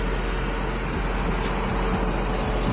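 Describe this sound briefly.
Hattat 398 tractor engine working under load as it pulls a mounted plough through stubble.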